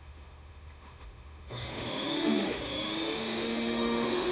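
Sun Joe SPX3001 electric pressure washer's motor starting up with a rising whine nearly two seconds in, then running steadily.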